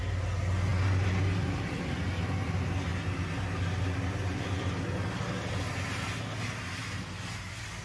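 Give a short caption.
Tunnel car wash equipment spraying water and foam onto a car, heard from inside the car, over a low machine hum.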